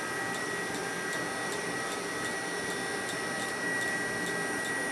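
The exposed tape transport of a 1974 Akai VT-150 reel-to-reel video tape recorder running in play: a quiet steady high whine with a light ticking at an even pace. Its take-up drive is slipping, which is put down to a rotted rubber roller.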